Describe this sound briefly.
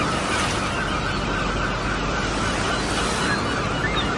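Many birds calling together, a dense stream of overlapping chirps, over a steady rushing noise.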